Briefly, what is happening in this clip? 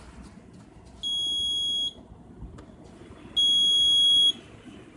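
Panic buzzer of a model anti-sleep car alarm beeping.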